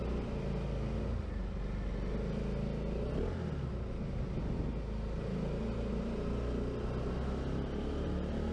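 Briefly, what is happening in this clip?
Motorcycle engine running as the bike rides slowly through an enclosed parking garage, its note rising and falling several times with the throttle.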